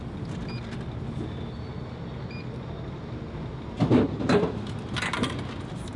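Nissin cup noodle vending machine working after a selection: a few clicks and short beeps, then several loud clunks from about halfway through as it dispenses the cup, over a steady low hum.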